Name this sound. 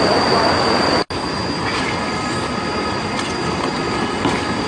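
ambience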